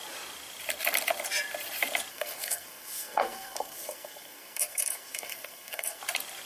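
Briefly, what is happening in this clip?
Small metal parts of a Briggs & Stratton starter drive clicking and clinking as the spring and retaining cap are worked onto the pinion gear on the starter shaft by hand.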